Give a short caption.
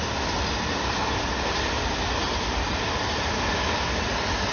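Freight train of cereal hopper wagons rolling over a viaduct: a loud, steady rumble and rattle of wheels on the rails.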